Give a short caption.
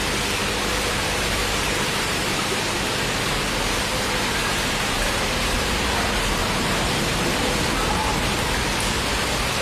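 Steady rushing, rain-like hiss of aquarium water being circulated, with a faint low hum underneath.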